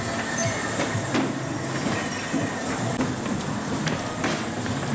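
Electric bumper cars running on a rink: a steady rumbling hum from the cars' motors and wheels on the metal floor, with several sharp knocks and clicks through it.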